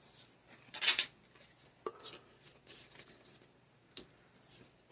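Magic: The Gathering cards being handled on a playmat: a few short, faint rustles and taps, the loudest about a second in and smaller ones around two, three and four seconds in.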